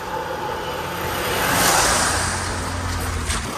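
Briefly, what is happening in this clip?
Diesel van driving over a dirt road past a low camera.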